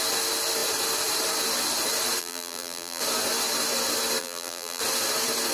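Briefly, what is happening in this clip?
Large vertical bandsaw running steadily with no wood being cut: a constant machine hum and whir with a strong steady hiss.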